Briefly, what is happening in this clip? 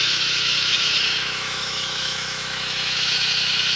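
Small power tiller's engine running steadily under load as its rotary tines churn through soil, with a rhythmic mechanical clatter.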